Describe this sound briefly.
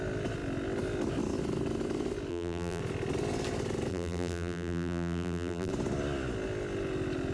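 Dirt bike engine revving up and down as the rider throttles and shifts along the trail.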